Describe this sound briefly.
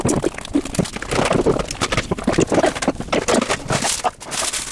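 Close-miked mukbang eating sounds: crackling and crunching from a snack package being handled and food being bitten and chewed.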